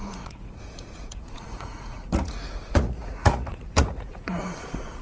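Reloading equipment being worked on the bench to throw a powder charge for checking: four sharp metallic clicks and knocks about half a second apart, from an RCBS turret press and powder measure, then a softer rattle.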